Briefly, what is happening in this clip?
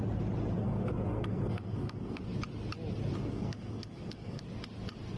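Screwdriver tips scraping and clicking on the rusted metal cover of a handwheel butterfly valve's gearbox as it is levered off.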